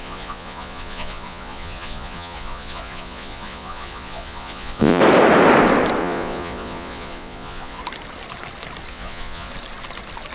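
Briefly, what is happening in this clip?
Shallow water trickling and running down a concrete drainage channel, steady and faint.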